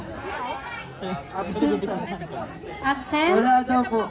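Voices and chatter from the audience in a cinema hall, with a louder voice speaking near the end.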